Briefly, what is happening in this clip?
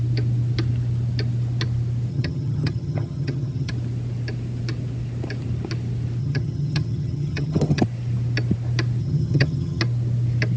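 Antique German cuckoo clock's weight-driven pendulum movement ticking, an even tick-tock, over a steady low hum.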